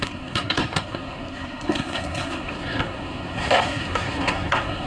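A silicone spatula scooping moist stuffing and scraping and tapping against a foil roasting pan and a pot: scattered soft scrapes and clicks, with two sharper knocks about four seconds in.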